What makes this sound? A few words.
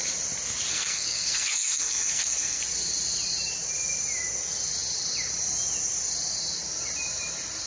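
insects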